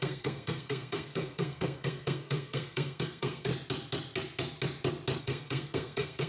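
Rapid hammer blows on the threads of an M12 x 1.5 steel stretch bolt clamped in a vise, metal on metal at about five or six strikes a second. The blows deliberately mash the first few threads to create damaged threads for a repair test. They fade and stop shortly before the end.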